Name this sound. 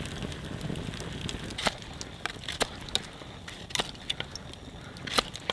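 knife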